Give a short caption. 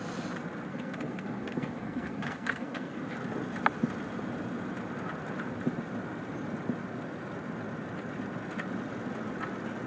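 A car driving over a loose gravel track, heard from inside the cabin.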